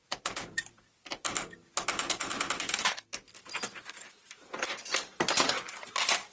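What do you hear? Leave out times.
Hammer striking a pin punch to drive the pins out of a steel roller chain and cut it to length.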